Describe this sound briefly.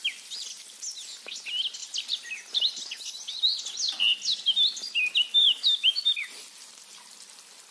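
Oil sizzling steadily as potato chunks deep-fry in a kazan, with a small bird singing quick high chirps over it, in two long runs.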